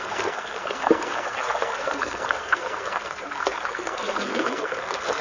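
River water rippling and lapping right at the microphone: a steady watery trickling full of small splashes.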